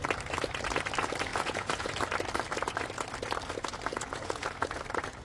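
Congregation applauding: many people clapping together, thinning out near the end.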